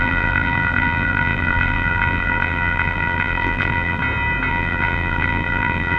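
Railroad crossing warning bell ringing steadily with rapid, regular strikes while the crossing lights flash. The gate arms begin to rise, with a sharp click about four seconds in and another near the end.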